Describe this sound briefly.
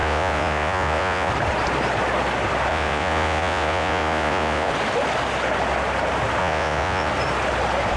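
Steady wash of water.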